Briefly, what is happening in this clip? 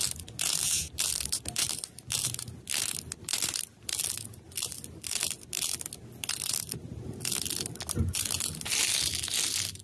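Slime being pressed, stretched and torn by hand.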